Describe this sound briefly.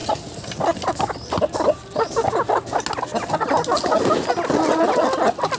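A flock of hens clucking and squawking as they crowd a feeding trough, with many short taps and clicks throughout.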